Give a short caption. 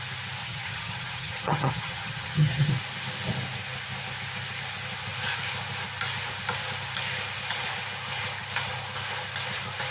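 Squid rings frying in sauce in a wok with a steady sizzle, while a spatula stirs them, scraping and knocking against the pan now and then.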